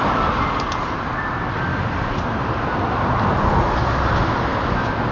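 Steady road traffic noise, an even wash of sound with no distinct events.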